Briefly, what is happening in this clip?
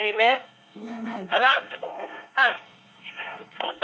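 Speech only: a woman talking steadily, with a few short pauses.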